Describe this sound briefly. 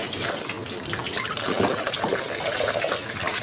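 Kitchen tap running into a stainless steel sink, the stream splashing over ripe guavas and into a plastic tub as they are rubbed clean by hand. A steady rush of water with small uneven splashes.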